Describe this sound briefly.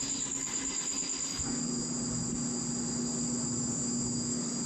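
Insects trilling steadily: a high, pulsing chorus over a lower steady hum.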